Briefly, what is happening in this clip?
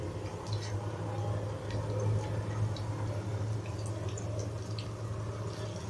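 Kachori patties shallow-frying in oil in a kadhai: a soft sizzle with scattered small pops and crackles, over a steady low hum.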